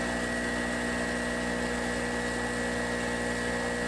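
Small Harbor Freight Storm Cat portable generator's two-stroke engine running at a steady, constant speed, with a steady high whine over the engine note.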